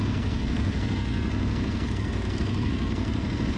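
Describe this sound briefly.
Adventure motorcycle engine running steadily at low trail speed, heard from the rider's own bike, with a few light clicks and rattles over rough ground.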